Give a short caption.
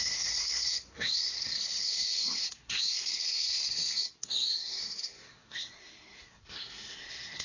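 Newborn piglet squealing while its needle teeth are being clipped.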